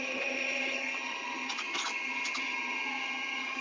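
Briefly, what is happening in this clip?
QuickJack portable car lift's electric hydraulic pump running with a steady whine as it raises the car.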